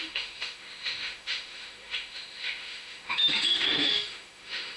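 Light clinking and knocking of dishes and cutlery in a kitchen, with a louder clatter about three and a half seconds in.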